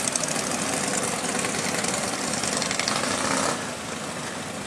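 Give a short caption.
Many Harley-Davidson V-twin motorcycle engines running together as a group of bikes pulls away one after another.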